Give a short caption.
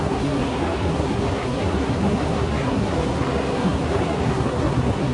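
Steady rush of river water pouring over a low stepped weir.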